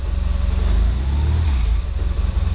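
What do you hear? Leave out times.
BMW RT boxer-twin engine started from cold.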